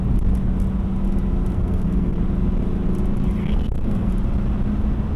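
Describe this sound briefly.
Cabin noise of a Mercedes-Benz W126 driving on a snowy, slushy road: a steady low rumble of engine and tyres with a steady hum.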